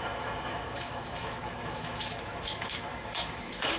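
Scattered light taps and clicks, then two sharper knocks about three and a half seconds in, from a cat's paws and a small toy striking a laminate floor as the cat pounces on the toy.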